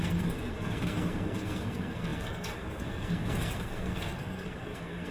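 A Sendai city bus running, heard from inside the passenger cabin: a low engine hum that rises and falls slightly over road noise, with a few short rattles from the bus interior.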